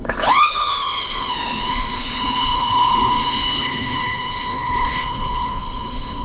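Brushless electric motor (T-Motor F80, 2500 KV) and three-bladed prop of a flying wing revving up sharply at hand-launch, briefly overshooting and then settling into a steady high-pitched whine as the wing climbs away.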